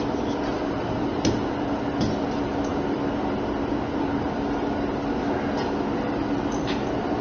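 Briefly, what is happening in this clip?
A fork stirring soft, wet dumpling dough in a stainless-steel mixing bowl: quiet squishing with scattered clinks of metal on metal.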